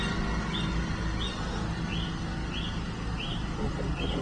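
A bird giving a short chirp over and over, about three times every two seconds, over a steady low hum.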